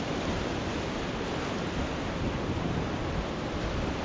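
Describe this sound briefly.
Loud, steady rush of whitewater rapids, heard from a kayak paddling through them.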